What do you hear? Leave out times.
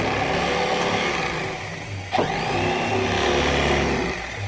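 Electric fillet knife running in about four bursts, each starting with a rising whine as the motor spins up, as it slices the red meat off a flathead catfish fillet.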